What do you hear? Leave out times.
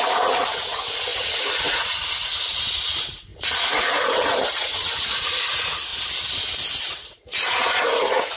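CNC plasma cutter torch cutting steel sheet: a loud, steady hiss of the arc and air jet.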